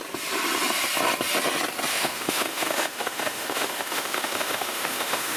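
Homemade Tesla turbine running on boiler steam: a steady, loud hiss of escaping steam with a fast, rough flutter through it.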